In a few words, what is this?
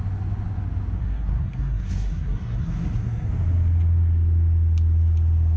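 car engine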